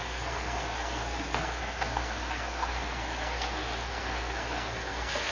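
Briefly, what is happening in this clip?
Beef chunks sizzling steadily as they fry in very hot oil in a skillet, being turned with metal tongs.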